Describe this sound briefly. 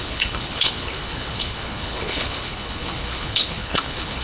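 Eating sounds close to a microphone: irregular sharp clicks and smacks from chewing and from disposable wooden chopsticks on plastic takeout trays.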